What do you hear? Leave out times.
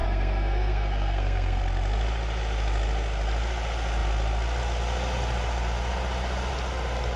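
Diesel engine of an Escorts backhoe loader running steadily as the machine pushes and levels soil with its front bucket.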